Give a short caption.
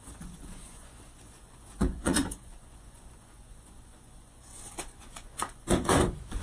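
Ribbon being handled and pressed onto a wooden bow maker on a craft table.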